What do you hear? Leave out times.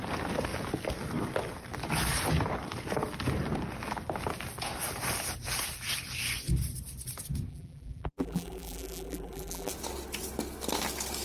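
Blocks of chalk being crushed and crumbled by hand: a dense run of dry crackles and crunches.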